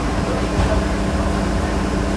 C. Canalejas, Sevilla, Spain - Trash Pickup Lorry
Andalucía, España, 7 October 2021